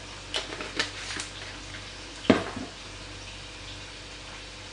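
Spice jar handled while paprika is sprinkled onto raw mince: a few light clicks and taps, then one louder knock about two and a half seconds in, followed by a smaller one.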